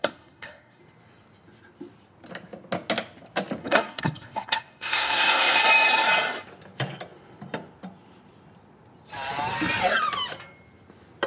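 Steel jack stands being handled and pulled out from under a car: scattered metal clanks and knocks, then two loud scrapes of metal across a concrete floor, about five seconds in and again about nine seconds in.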